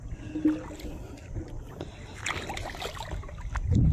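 Wading through shallow, muddy pond water: the sloshing and splashing of footsteps, quiet at first, then heavier splashes near the end.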